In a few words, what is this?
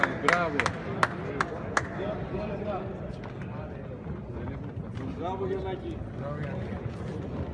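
table football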